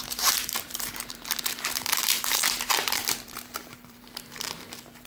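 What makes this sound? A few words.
plastic wrapper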